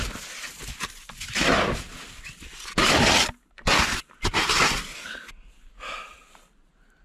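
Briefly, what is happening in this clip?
Packed snow crunching and scraping in a run of separate strokes, the sound of digging and crawling in a snow tunnel.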